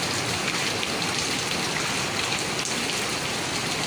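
Steady rain falling on a concrete yard: an even hiss with scattered ticks of drops.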